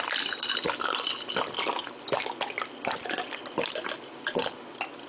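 Close-miked gulping of a drink from a glass mug: a steady run of wet swallows, about one every three-quarters of a second, with faint smaller clicks of the throat and lips between them.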